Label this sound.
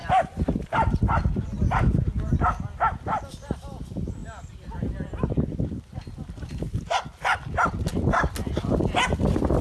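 dog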